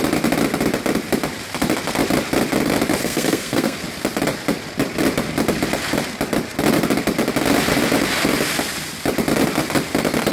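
Fireworks display: aerial shells bursting in a dense, rapid barrage of overlapping bangs and crackling, with a brief lull near the end.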